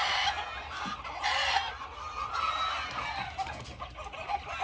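A flock of domestic chickens clucking and calling in their pens, many birds overlapping.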